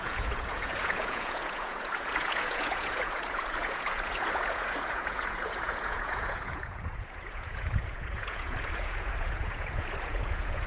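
Muddy, snowmelt-swollen Paria River rushing past: a steady wash of running water. About halfway through the sound turns lower and rumblier, and near the end the hiss drops away suddenly.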